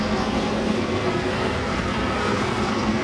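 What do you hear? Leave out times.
Bus engines running close by: a small single-deck bus idling and moving off.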